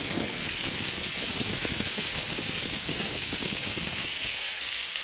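Water jets of a pavement fountain shooting up and splashing back onto wet stone paving: a steady hiss of falling water.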